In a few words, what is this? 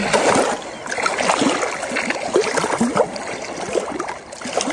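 water waves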